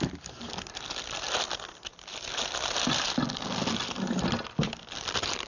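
Plastic wrapping bag crinkling and rustling as it is handled and pulled off by hand, with a few light knocks about three and five seconds in.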